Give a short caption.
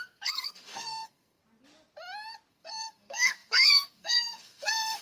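Puppy giving a run of about a dozen short, high-pitched yips and whiny barks.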